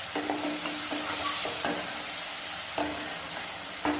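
A wooden spatula stirs and scrapes potato and tomato pieces in a spice paste, sizzling in a non-stick kadai, with a steady frying hiss. A few sudden knocks come at irregular moments as the spatula hits the pan.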